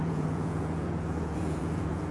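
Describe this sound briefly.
Board duster wiping a whiteboard clean, a soft even rubbing over a steady low hum.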